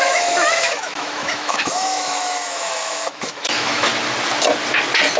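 Cordless drill driving screws into wood: its motor whines in two runs of about a second each. In the second half come several short, sharp bursts from a cordless impact driver.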